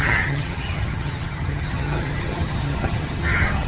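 A bird calling outdoors, two short harsh calls: one just after the start and one near the end, over a steady low rumble.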